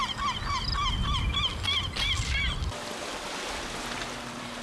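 A bird calling, a run of about a dozen short honking notes, three or four a second, over a low rumble, cut off abruptly about three seconds in. A quieter steady hiss with a faint hum follows.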